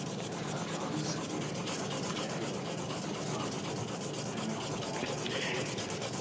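Purple Sharpie marker scribbling back and forth over paper, a steady scratchy rubbing as the paper is coloured in.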